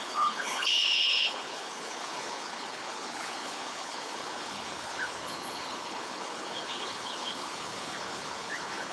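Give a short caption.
Poultry calling.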